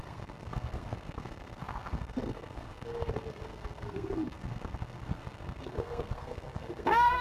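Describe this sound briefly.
Feral cats in a territorial standoff, giving low, drawn-out yowls that slide up and down in pitch.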